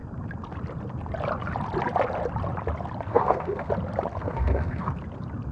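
Stream water gurgling and sloshing, an irregular watery burble with many small bubbling blips.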